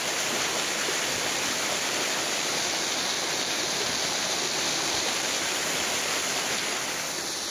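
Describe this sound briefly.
Waterfall pouring onto rocks: a steady rush of falling water.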